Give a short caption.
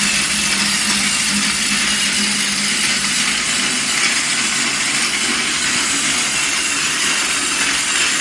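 Battery-powered Plarail toy engine's small motor and gearbox whirring steadily as it runs on plastic track, with its tender and trucks rattling behind.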